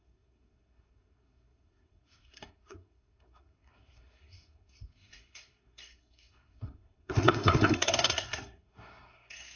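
Small clicks and knocks as a chainsaw and tools are handled on a workbench, then a louder clatter lasting about a second and a half, followed by a shorter rattle near the end.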